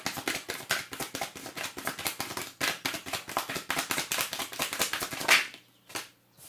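A tarot deck being shuffled by hand: a quick, dense run of card clicks and slaps that ends about five seconds in with one louder slap. A few soft, separate taps follow.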